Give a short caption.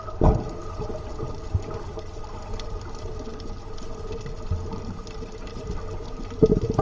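Muffled underwater sound.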